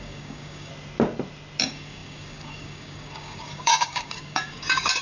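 Metal kitchen utensils clinking against each other: two single knocks, then a quick run of ringing clinks about four seconds in. A faint low hum runs beneath.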